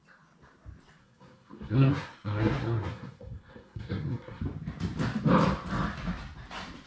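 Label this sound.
puppy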